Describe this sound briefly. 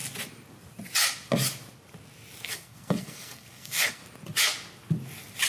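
Steel broad knife scraping and spreading air-drying joint compound over tape on a plasterboard patch, laying the base coat.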